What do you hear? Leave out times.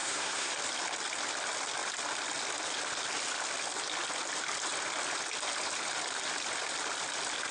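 A small stream spilling into a pool, a steady unbroken trickle and splash of running water.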